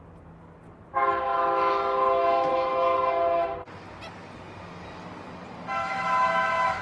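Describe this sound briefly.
Train horn sounding the long, long, short, long pattern of a grade-crossing warning, a chord of several notes. A steady low rumble follows.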